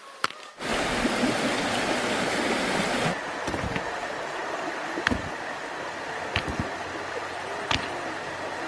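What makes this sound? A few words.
river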